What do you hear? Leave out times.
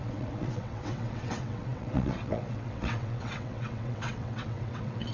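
Metal fork scraping and clicking against a ceramic plate while stirring flour with salt and pepper: a string of light irregular clicks.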